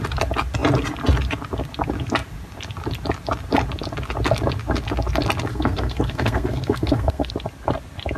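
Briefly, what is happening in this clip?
Ume plums and syrup bubbling and popping in a pot as jam cooks, with a spatula stirring and squashing the soft fruit.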